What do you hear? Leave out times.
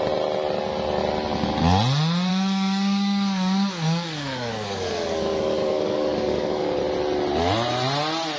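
Stihl MS 381 two-stroke chainsaw idling between repeated bursts of full throttle.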